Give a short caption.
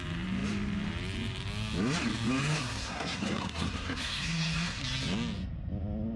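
Dirt bike engines revving, their pitch climbing and dropping again and again as riders accelerate and shift through the gears, with several bikes passing in turn.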